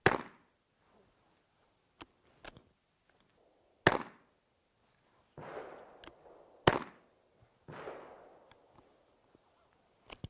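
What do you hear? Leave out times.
Henry Mini Bolt Youth single-shot .22 rimfire rifle firing.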